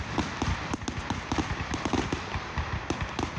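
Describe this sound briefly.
Aerial firework shells bursting in a rapid barrage of bangs.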